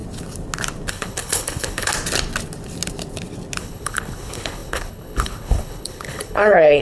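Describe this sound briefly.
A deck of oracle cards being shuffled and handled.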